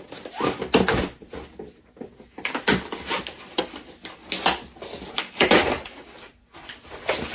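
Cardboard box being handled and its flaps pulled open: rustling and scraping cardboard with a few sharp knocks, the loudest near the end.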